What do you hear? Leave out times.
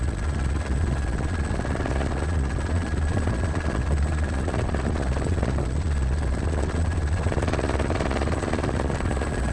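Helicopter in flight, its rotor and engine running steadily, heard from inside the cabin as a constant low-pitched noise.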